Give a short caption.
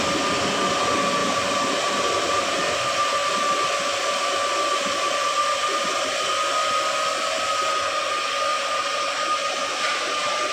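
Industrial paint spray booth running: a steady machine hum under a broad rush of moving air.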